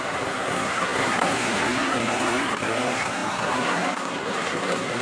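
Arctic Cat Hardcore 162 mountain snowmobile under way, its engine note rising and falling as the throttle is worked, with the track spinning up snow; loudest a little before four seconds in.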